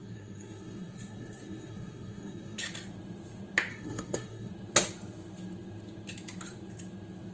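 Raw eggs being cracked open and dropped into a stainless steel kitchen-robot jug: several sharp cracks about a second apart, the loudest a little past the middle.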